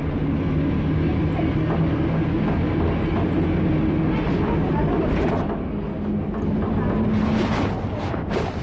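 City bus running, heard from inside the passenger cabin: a loud, steady engine drone and road rumble, with a few short rattles or knocks about halfway through and again near the end.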